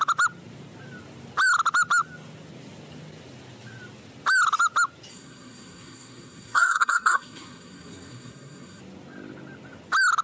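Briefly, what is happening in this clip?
Zebra dove (perkutut) singing.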